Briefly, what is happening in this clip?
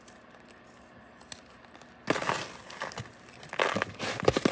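A homemade para moth bar crushed and crumbled by hand: scattered crisp crackles and clicks.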